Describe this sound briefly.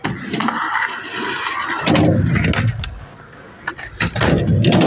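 Skateboard on concrete: a series of sharp clacks of the board striking the ground.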